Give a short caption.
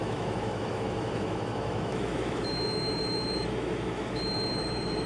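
Instant ramen boiling in a paper bowl on an induction cooker: a steady bubbling hiss with a hum.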